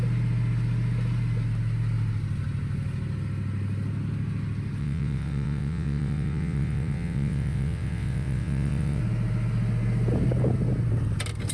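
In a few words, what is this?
pickup truck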